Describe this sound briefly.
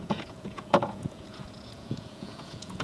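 A lobster-trap rope being hauled in by hand over a small boat's side.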